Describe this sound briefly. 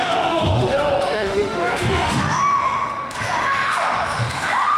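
Basketball game in a gym: the ball bouncing on the hardwood court amid the knocks of play, with players and spectators calling out and chattering throughout, echoing in the hall.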